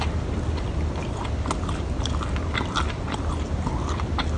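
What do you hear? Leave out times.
A person chewing a mouthful of sub sandwich close to the microphone: faint, with scattered small mouth clicks and soft crunches.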